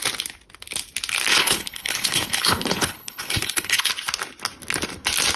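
Pokémon Celebrations booster pack's foil wrapper being torn open and crinkled by hand, crackling in irregular bursts, loudest a little under one and a half seconds in.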